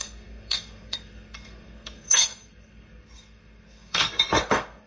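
Clinks and knocks of kitchenware against a glass mixing bowl as flour is tipped into cake batter. There are a few separate light taps at first, then a quick cluster of louder knocks near the end.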